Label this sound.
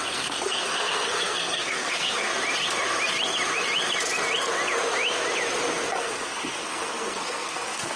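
construction machinery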